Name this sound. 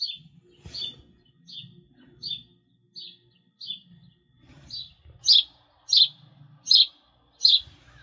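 bird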